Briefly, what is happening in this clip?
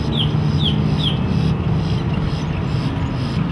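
Volvo Penta 5.7 GL V8 inboard of a 22-foot cruiser running steadily at low speed.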